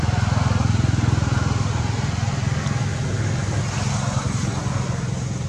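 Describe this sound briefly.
Motor vehicle engine passing.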